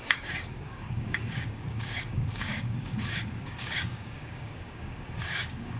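Kitchen knife slicing a peeled red onion into thin slices on a wooden chopping board: a crisp cut and light knock on the board about every half second, with a pause a little past the middle. There is a low steady rumble underneath.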